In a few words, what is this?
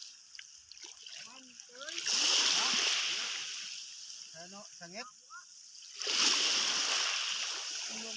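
water splash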